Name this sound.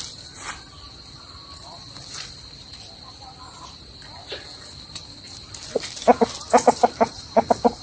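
chicken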